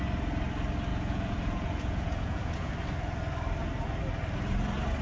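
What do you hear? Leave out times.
Steady low rumble of a vehicle's engine and running noise heard from inside the cabin, with some muffled talk.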